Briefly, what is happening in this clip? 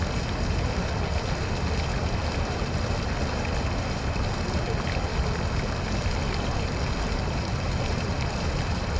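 Fountain water splashing and spilling steadily into its basin.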